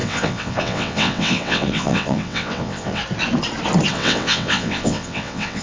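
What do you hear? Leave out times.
A puppy scuffles with a plush toy, with soft rustles, small knocks and a few dog noises.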